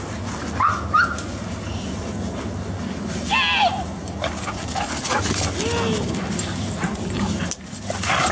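Dogs giving short barks and yips, the two loudest a little after half a second in, then a longer whining call around three and a half seconds in.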